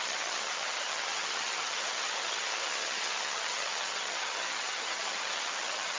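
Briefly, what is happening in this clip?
A mountain creek rushing steadily over rocks and small cascades, a continuous even hiss of running water.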